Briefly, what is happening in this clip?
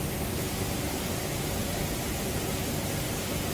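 Steady industrial noise on a yarn-dyeing floor: machinery and ventilation running with a constant hiss and a faint hum.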